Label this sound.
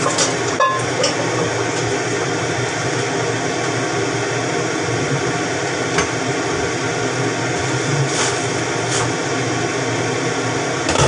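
running water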